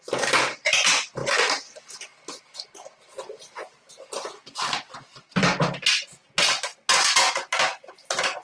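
Handling noise from a metal trading-card tin being opened and the cardboard box inside pulled out and unpacked: a run of short, irregular scrapes, rustles and knocks.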